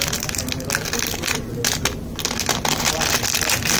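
Chocolate bar's plastic wrapper crinkling and crackling as it is handled in the fingers, a dense run of irregular crackles.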